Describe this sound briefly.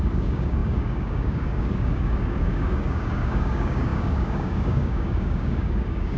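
Steady road and wind noise inside a moving car's cabin: an even low rumble.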